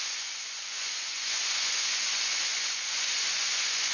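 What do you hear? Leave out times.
Radio-frequency interference from a switched-on wireless microphone transmitter, picked up by a JZ Microphones Vintage 11 condenser microphone that is not RF shielded.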